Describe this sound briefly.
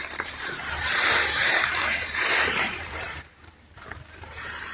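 Tall grass rustling as someone wades through it on foot.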